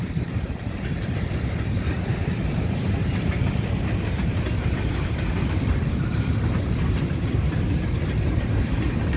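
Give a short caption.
Freight train of covered hopper cars rolling past.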